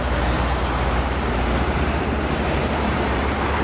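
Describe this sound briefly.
Roadside highway traffic.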